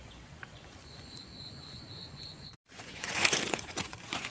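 Dry leaf litter rustling and crackling as a gloved hand works a mushroom out of the forest floor. Before this comes a near-silent stretch with a faint high pulsing chirp, which cuts off abruptly.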